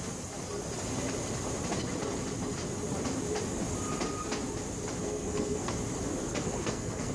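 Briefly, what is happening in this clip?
Narrow-gauge train carriages rolling along the track, heard from on board: a steady rumble with frequent clicks over the rail joints.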